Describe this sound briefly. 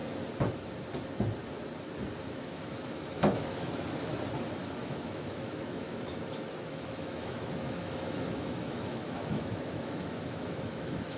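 Sharp metallic knocks and clinks from a hammer and hand tools on steel bracket parts.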